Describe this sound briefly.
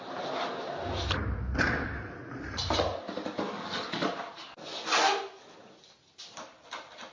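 Skateboard wheels rolling on concrete, broken by sharp clacks and slaps of the board landing and hitting the ground several times through the stretch.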